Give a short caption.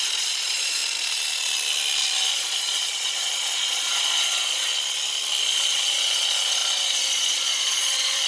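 Sturm AG9020CL angle grinder, run off a 12-volt battery, cutting into brick with a diamond disc: a loud, high whine with grinding that wavers as the disc bites.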